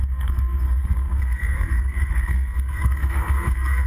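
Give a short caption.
Steady, heavy low wind noise on the microphone of a handlebar-mounted camera as a mountain bike rides fast down a dirt trail, mixed with the constant rattle and crunch of tyres and frame over the rough ground.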